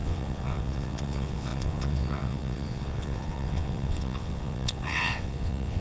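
Wind buffeting an outdoor microphone: a steady low rumble with a few faint clicks, and a short, brighter sound about four and a half seconds in.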